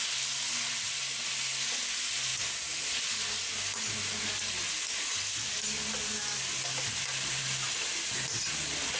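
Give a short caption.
Chicken, cabbage and diced tomato sizzling steadily in a hot aluminium pot while being stirred, with a few sharp clicks of the spoon against the metal.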